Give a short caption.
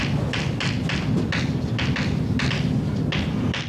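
Chalk writing on a blackboard.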